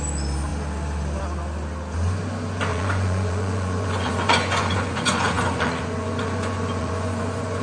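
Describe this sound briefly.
Hitachi hydraulic excavator's diesel engine running.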